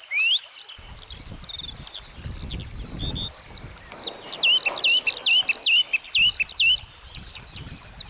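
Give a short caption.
Birds chirping and trilling in quick series over a steady high insect drone.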